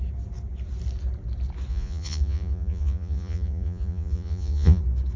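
Small clicks of a hook pick and seals being handled on a hydraulic throwout bearing over a steady low hum, with one sharp knock about four and a half seconds in.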